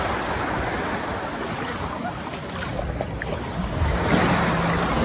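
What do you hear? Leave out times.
Sea waves washing in the surf.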